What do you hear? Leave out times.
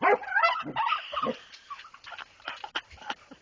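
Turkey tom gobbling.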